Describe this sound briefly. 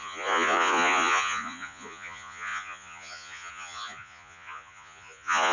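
A crowd of pangasius catfish thrashing at the surface of a pond as they feed, a dense splashing hiss.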